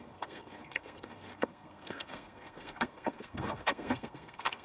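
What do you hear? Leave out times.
Mustard being squeezed out of a plastic tube: a scatter of small clicks and crackles from the crumpling tube.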